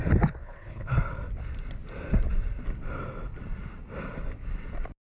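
Rough rumble and clatter of a hardtail mountain bike moving over rocky ground, with scattered knocks and the rider breathing hard in a repeating rhythm. The sound cuts off abruptly about four and a half seconds in.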